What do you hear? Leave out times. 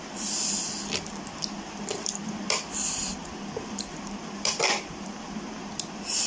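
Metal spoon clinking and scraping on a tray as it cuts through fried eggs and instant noodles, with soft wet eating sounds between. Scattered sharp clicks.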